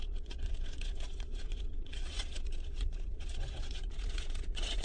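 Paper burger wrapper crinkling and tearing as it is unwrapped by hand, over a steady low hum in a car cabin.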